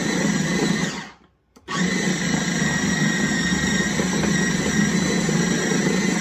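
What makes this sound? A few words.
food processor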